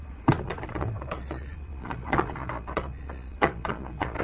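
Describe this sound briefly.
Steel wrench and cable nut clinking and scraping against a mower deck's cable bracket as the nut is worked loose.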